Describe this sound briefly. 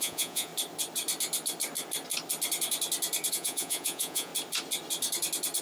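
Rear wheel of an e-bike with a hub motor spun by hand.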